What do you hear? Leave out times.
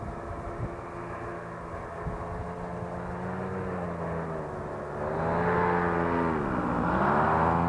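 Paramotor engine running steadily.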